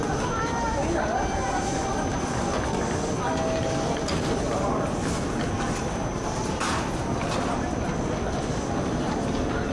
Kansai International Airport, Osaka - train and passengers